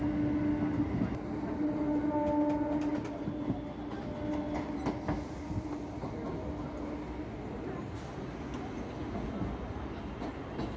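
Train carriage running fast, heard from inside: a steady rumble of wheels on the rails with a hum through the first half that fades away, and sharp clacks over rail joints around the middle.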